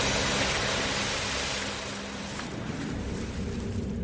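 Rushing, spraying water from a rider towed across a lake behind a motorboat, over a low steady hum, fading toward the end.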